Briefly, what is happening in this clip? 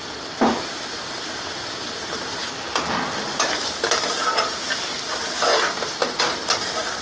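Thick curry sauce bubbling in a metal pan while a metal spoon stirs it, scraping and clinking against the pan.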